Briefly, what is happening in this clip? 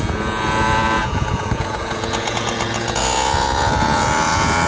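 Several small motorcycles lapping a tight circuit, their engines revving up and down through the corners, sometimes more than one at once.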